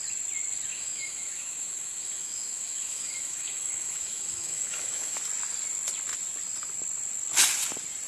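Insects keeping up one steady high-pitched buzz, with a brief sudden noise near the end.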